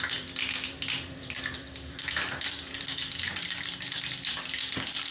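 Mustard seeds sizzling and crackling in hot oil in a steel pan, as they splutter during tempering. The crackles are irregular and there is a faint steady hum underneath.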